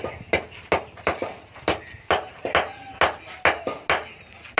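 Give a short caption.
Hand hammer striking red-hot rebar on a steel post anvil.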